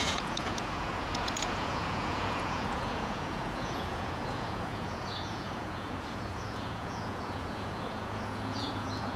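Outdoor background noise with faint, scattered bird chirps and a few sharp clicks in the first couple of seconds.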